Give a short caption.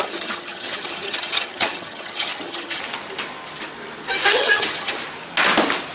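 Paper rustling and scattered small clicks from handling newspaper on a paper-covered floor.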